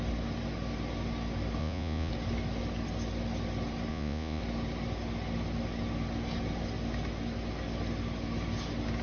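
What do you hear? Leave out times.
Steady mechanical hum with a constant low tone, and a few faint clicks.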